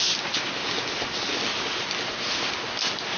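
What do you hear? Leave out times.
Hands handling tracing paper and barley straw strips on a work table: soft scattered rustles and light taps.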